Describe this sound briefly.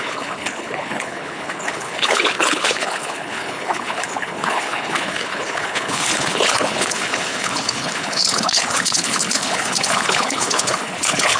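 Shallow seawater trickling steadily over a wet tidal sand flat.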